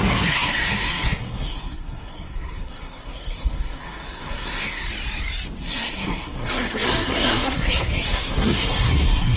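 Arrma Kraton 6S RC truck's brushless motor and drivetrain whining, the pitch rising and falling with the throttle, in spells near the start, about halfway through and through the last three seconds. Wind rumbles on the microphone throughout.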